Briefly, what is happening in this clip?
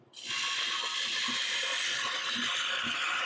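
Turning tool cutting green, spalted aspen on a spinning wood lathe, shaping the outside of a vase.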